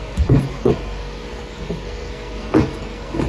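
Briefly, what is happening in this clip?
Cardboard shoebox being handled: dull knocks and taps as it is set down and its lid taken off.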